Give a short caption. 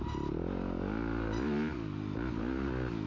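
Yamaha YZ250F's single-cylinder four-stroke engine revving up and down without pause as the throttle is worked through rough trail, with frequent knocks and clatter from the bike over the ground.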